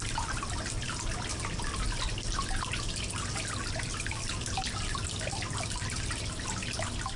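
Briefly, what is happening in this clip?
Thick mutton gravy bubbling in the pot, with many small pops and splutters over a steady low hum.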